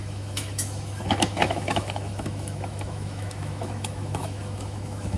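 A spoon clinking against a jar as ground coffee is spooned in, with sharp clicks bunched about one and a half seconds in, then scattered taps and the rustle of a paper coffee bag being folded shut, over a steady low hum.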